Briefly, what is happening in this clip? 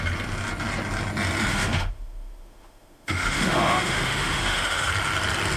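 OO gauge model trains running on the track, motors whirring and wheels rumbling. The sound cuts off abruptly and restarts several times.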